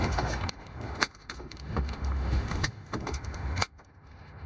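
Scattered sharp clicks and knocks, about one a second, from hands handling the wireless backup-camera monitor and its mount on a truck dashboard, over a low steady rumble.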